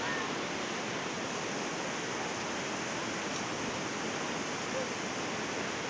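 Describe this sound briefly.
Steady roar of Niagara Falls, a dense, even rush of falling water.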